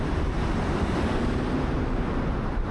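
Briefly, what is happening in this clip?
Steady road noise from a car driving through city streets: tyre and wind noise with a low rumble.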